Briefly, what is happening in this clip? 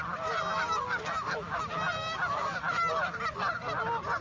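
A flock of Canada geese honking, many calls overlapping one another without a break.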